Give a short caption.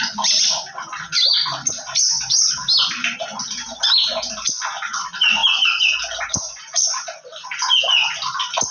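A caged male kolibri ninja (van Hasselt's sunbird) singing a rapid, busy string of high, sharp chirps and short trills, repeated without pause.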